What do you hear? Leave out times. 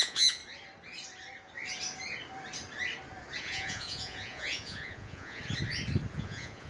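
Sun conures squawking in short, sharp calls over constant background chirping.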